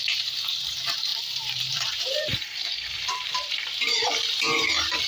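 Chopped onions sizzling in hot mustard oil in a karai as they are stirred, with scraping and clattering against the pan, loudest a little over halfway through.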